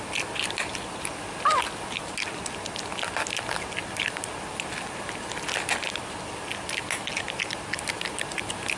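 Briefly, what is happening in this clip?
Cats eating dry kibble close by, with scattered crisp crunches throughout.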